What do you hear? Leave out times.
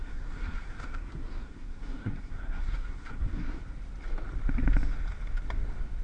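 A sweep-oared rowing shell under way: the oars knock in their gates and the blades work the water stroke after stroke, over a steady rush of water and wind noise on the microphone.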